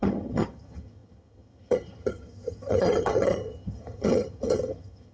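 Kitchenware knocking and clinking: a small ceramic bowl and the stainless steel bowl of a stand mixer being handled and set down on the counter and mixer base. Two single knocks come about half a second apart near the start, then a quicker clatter of several knocks in the second half.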